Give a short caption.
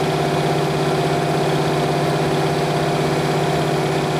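Electric pasta extruder's mixer motor running with a steady, even hum while it mixes semolina flour and water. The flour is being hydrated into a crumbly, streusel-like mix before extrusion.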